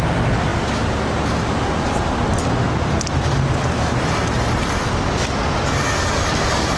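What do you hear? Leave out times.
Steady road-vehicle noise: a continuous low rumble with a hiss over it.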